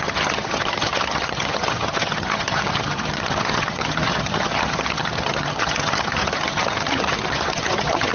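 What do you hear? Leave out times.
Steady rain falling, with a dense patter of individual drop hits.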